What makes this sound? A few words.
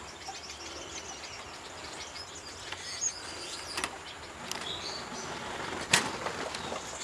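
finch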